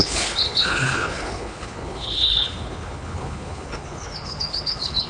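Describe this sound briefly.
Songbirds singing: high chirps and short whistles.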